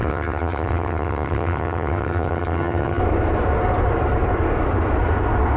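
Airbus A340-300 jet airliner rolling out on the runway just after touchdown: its four CFM56 engines give a steady rumbling jet roar. A faint steady whine comes in about a third of the way through.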